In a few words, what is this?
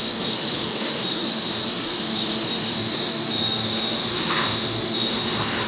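machine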